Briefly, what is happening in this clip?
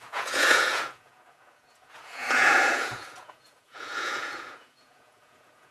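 A person breathing.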